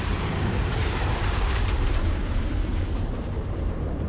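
A small van driving past through floodwater on a cobbled lane, its tyres swishing through the water, loudest about two seconds in, over a steady low rumble.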